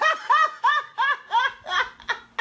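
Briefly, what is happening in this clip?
A person laughing hard.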